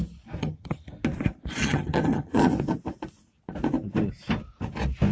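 Irregular clicks, knocks and scraping of plastic and metal lock parts being handled inside a car door cavity as the outer-handle Bowden cable is hooked into the door lock, with a brief pause about three and a half seconds in.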